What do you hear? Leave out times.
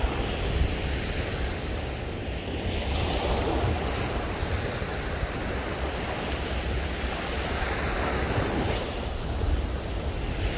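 Surf breaking and washing up a sandy beach, swelling and easing as each wave comes in, with wind rumbling on the microphone.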